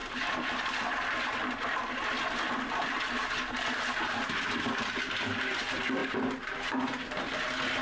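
Water rushing steadily, with a steady low hum under it.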